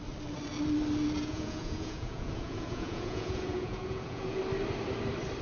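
205 series electric commuter train passing close by, a steady rumble of wheels on rail under a motor whine that rises slowly in pitch. There is one sharp click right at the start.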